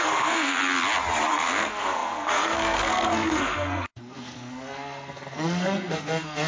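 Dirt bike engine revving hard, loud and noisy, cutting off suddenly about three and a half seconds in. Then a motorcycle engine running more quietly and rising in pitch as it accelerates.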